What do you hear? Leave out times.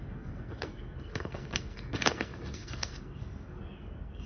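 Paper leaflet rustling and crinkling as it is flipped and folded in the hand, in irregular bursts.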